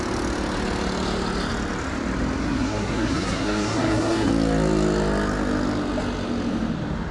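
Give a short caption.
Steady city road traffic.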